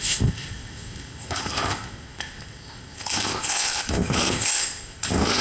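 Recoil starter of a used two-stroke brush cutter pulled to turn the engine over without starting it, as a compression check; two pulls in the second half, the first longer. The compression is judged good.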